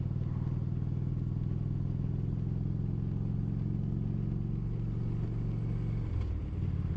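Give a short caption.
Steady low engine drone with a deep, even hum.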